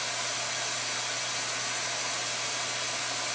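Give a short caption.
Suction drawing air through the ZyberShield's intake nozzle: a steady rush of air over a low motor hum, pulling dry-ice fog into the shield.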